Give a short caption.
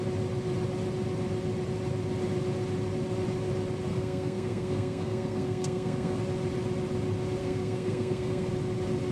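Combine harvester running steadily while unloading corn through its auger, a continuous mechanical drone with a constant whine.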